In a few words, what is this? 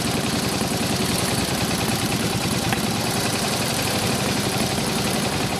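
motorcycle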